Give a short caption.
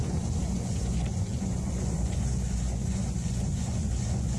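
Handheld shower head spraying steadily onto a person wearing a fur jacket.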